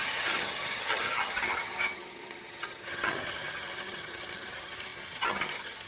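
Red wine and vegetables reducing in a roasting pan over a gas grill burner, sizzling steadily, while a metal spatula stirs and scrapes the pan bottom, with a few sharp scrapes and knocks against the pan, the loudest near the end.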